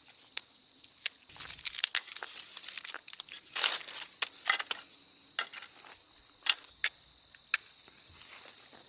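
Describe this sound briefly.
Dry sticks and twigs snapping and clattering as a campfire is laid by hand.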